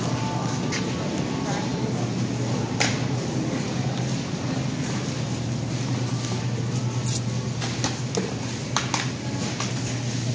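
Shopping cart rolling along a store aisle, a steady rolling rattle over a constant low hum, with a few sharp clicks and knocks from the cart and its load, the loudest near the middle.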